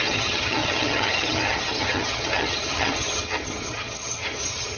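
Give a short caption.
Metal lathe running steadily while turning a steel truck rim, with a high cutting squeal.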